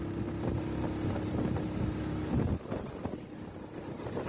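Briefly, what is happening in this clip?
A road vehicle's engine runs steadily under wind and road noise, heard from on board while it drives along.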